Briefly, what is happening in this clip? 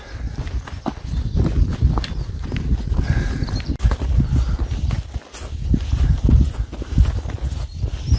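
Footsteps on a stony dirt trail during a steady uphill walk.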